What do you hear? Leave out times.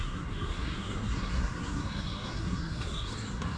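Birds calling.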